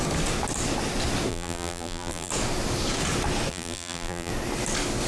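Irregular keystrokes clicking on a computer keyboard while a CAD/CAM program is operated, over a steady low background noise.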